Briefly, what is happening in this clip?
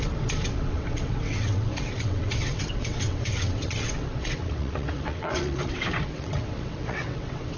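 A hand-held vegetable peeler scraping along celery, carrot and potato over a wooden cutting board, in a run of short irregular strokes.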